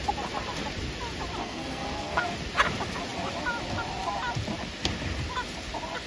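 A small flock of chickens clucking, with many short calls overlapping, and a few soft low thumps.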